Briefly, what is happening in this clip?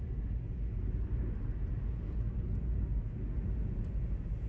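Steady low rumble and road noise of a moving vehicle while travelling.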